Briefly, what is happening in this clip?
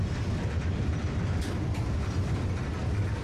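Freight train of steel gondola cars rolling past, its wheels on the rails making a loud, steady rumble.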